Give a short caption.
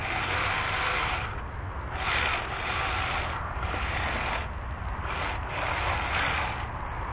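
A steady low rumble.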